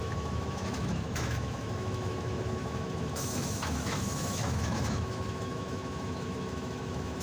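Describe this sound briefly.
ZiU-682G trolleybus running, heard from on board: a steady electrical whine, with the motor's pitch rising as it moves off.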